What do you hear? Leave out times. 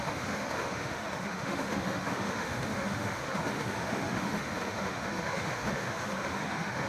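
Compact track loader's diesel engine running steadily while its hydraulics drive a large hole-saw manhole cutter through asphalt.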